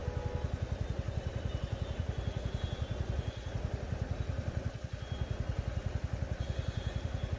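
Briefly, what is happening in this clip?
A motorcycle engine running in stopped city traffic, with other vehicles honking.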